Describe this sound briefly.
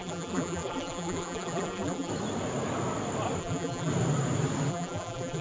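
Insects droning in a steady high-pitched band, with faint voices underneath.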